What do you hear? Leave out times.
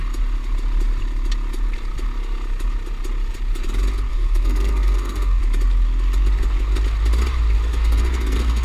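Dirt bike engine running at low revs on slow technical trail, its pitch rising and falling again and again with short blips of throttle, over a deep steady rumble. Scattered clatter from the bike going over loose rock.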